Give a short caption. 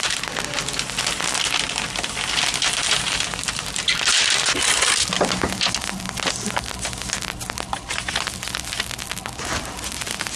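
Black tape being ripped off the roll in long rasping pulls and pressed down onto crinkling plastic sheeting, in repeated bursts of uneven length.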